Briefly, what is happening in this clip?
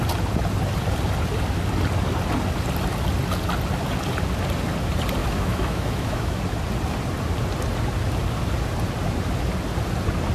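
Steady wash of small waves lapping on shoreline rocks, with wind rumbling on the microphone and a few faint ticks of water.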